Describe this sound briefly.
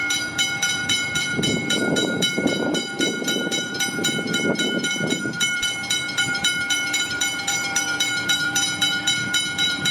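Level crossing warning bells ringing steadily in a rapid, evenly repeating pulse.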